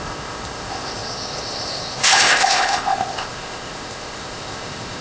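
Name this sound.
metal impact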